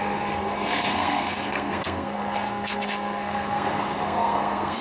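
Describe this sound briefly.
Screws being started by hand into the bolted steel cap of a suction filter-drier shell: a few sharp metal clicks and clinks.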